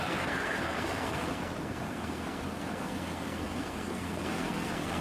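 Small flat-bottomed boat underway: a steady low motor drone under the rush of water along the hull.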